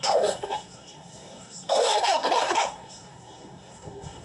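Toddler laughing and squealing in two bursts: a short one near the start, then a longer, louder one about one and a half seconds in.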